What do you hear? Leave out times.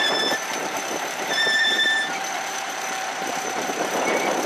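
Caterpillar D7 crawler bulldozer running, its diesel engine and steel tracks giving a dense, steady machine noise.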